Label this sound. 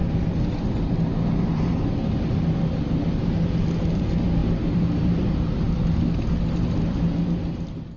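vehicle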